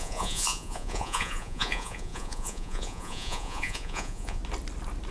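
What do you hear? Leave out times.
A person chewing and biting into fried chicken close to the microphone, with many short, sharp crunchy clicks and mouth sounds.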